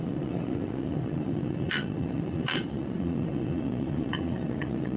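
A plastic spatula knocking against a glass bowl while scooping melted chocolate: two sharp clinks about one and a half and two and a half seconds in, then a few faint ticks. A low steady hum runs underneath.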